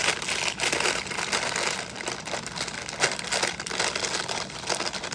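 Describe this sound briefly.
Plastic sleeve of saltine crackers being opened and handled.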